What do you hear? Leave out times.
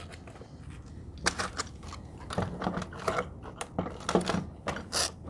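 Small metal hardware and plastic organizer parts being handled on a wooden workbench.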